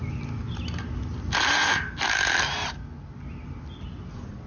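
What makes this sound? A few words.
cordless drill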